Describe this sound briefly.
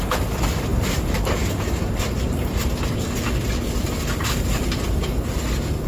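Aluminum foil being handled and folded into a tray: faint crinkles and taps over a steady low background rumble.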